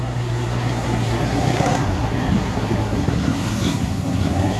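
Motorcycle engine running steadily as the bike is ridden along a road.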